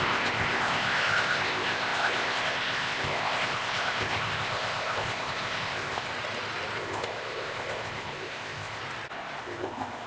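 HO-scale model train cars rolling past on metal track: a steady rushing rumble of wheels on rail, quieter from about nine seconds in.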